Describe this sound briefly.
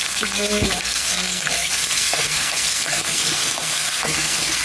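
Chopped onions sizzling steadily in hot oil in a pan, with a spatula stirring them and clicking and scraping against the pan now and then.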